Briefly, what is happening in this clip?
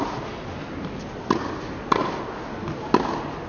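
Tennis rally on a clay court.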